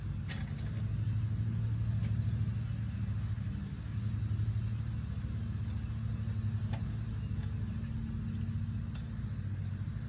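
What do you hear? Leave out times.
A steady low engine hum, like a vehicle idling, with a few scattered light clicks and taps over it.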